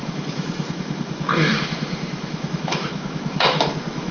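A wrench working the bolts of a motorcycle frame brace: a short metallic rasp about one and a half seconds in, then a few sharp metal clicks, the loudest near the end.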